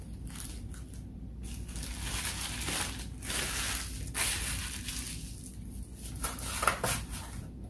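A crinkly fast-food paper wrapper being handled and crumpled, in a run of rustling crackles that starts about one and a half seconds in and stops shortly before the end, sharpest about halfway through and near the end.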